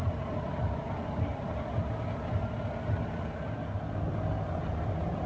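Pierce fire engine's diesel engine idling with a steady low rumble.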